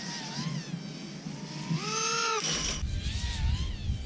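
FPV racing quadcopter's motors and propellers whining, the pitch wavering with throttle and then climbing steeply to a loud peak about two seconds in before breaking off abruptly; fainter throttle-varying whine follows.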